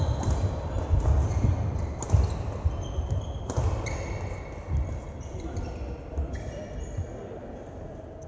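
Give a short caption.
Sports shoes squeaking on an indoor court floor during play, in many short high chirps, over a run of low thuds.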